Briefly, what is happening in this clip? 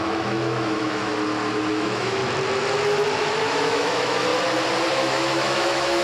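Light pro stock pulling truck's engine at full throttle under heavy load as it drags the weight-transfer sled.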